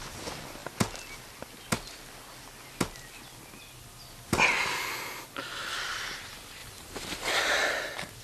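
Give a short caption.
A fist-fight.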